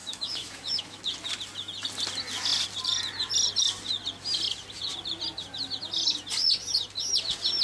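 A group of baby chicks peeping continuously: many short, high cheeps overlapping, several every second.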